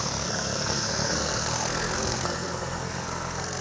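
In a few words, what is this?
airboat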